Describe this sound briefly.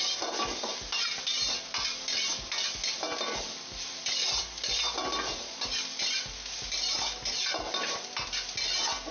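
Chopped onion and capsicum frying in oil in a wok, sizzling, while a metal ladle stirs and scrapes them around the pan with repeated clinks and scraping strokes.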